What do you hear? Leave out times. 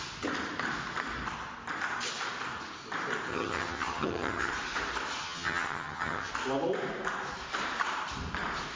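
Table tennis ball being struck back and forth with bats and bouncing on the table in rallies, a quick run of sharp clicks.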